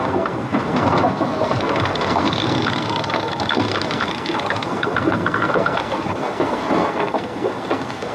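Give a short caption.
Dense, rain-like rush of water noise, thick with small crackles and patters.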